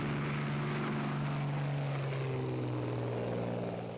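Propeller aircraft engine running loud and steady, its tone shifting slightly lower about halfway through.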